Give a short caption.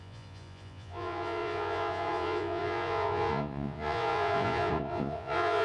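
Passenger train's air horn sounding for a grade crossing.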